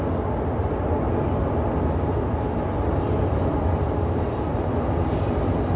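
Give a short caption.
Steady low rumble of city ambience, mostly deep noise with a faint hum, even throughout with no distinct events.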